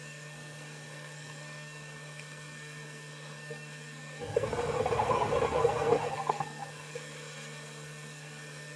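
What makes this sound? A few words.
water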